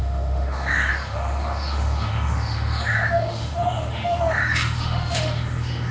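Crows cawing about every second or so, with small birds chirping in quick falling notes around them. Two sharp snaps about four and a half seconds in.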